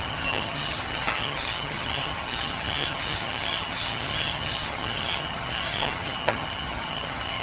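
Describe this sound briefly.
Insects chirping steadily in a continuous pulsing trill.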